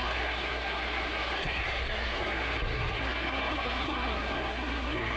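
Steady background noise: an even hiss with a constant low hum, and a brief faint low sound about two and a half seconds in.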